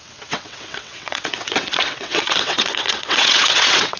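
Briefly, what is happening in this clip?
Plastic insole packaging crinkling and rustling as it is handled and opened.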